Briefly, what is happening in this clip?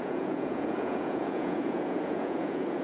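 R68 subway train pulling out of an underground station, a loud steady rumble of wheels clattering over the rails as it passes.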